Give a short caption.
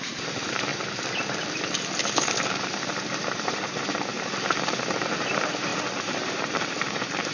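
Chicken broth boiling in a large aluminium wok over a wood fire: a steady bubbling hiss, with a few sharp clicks.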